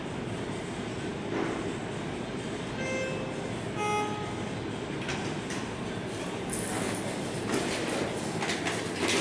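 Elevator arrival chime, two short tones about a second apart with the second lower, over a steady rumble of background noise. Then the KONE traction elevator's landing doors slide open, followed by scattered clicks, knocks and footsteps that are loudest near the end.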